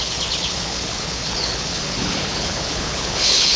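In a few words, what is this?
ambient noise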